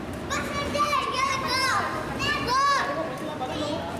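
Small children's high-pitched voices calling out and chattering, in two short stretches over the first three seconds, over street background noise.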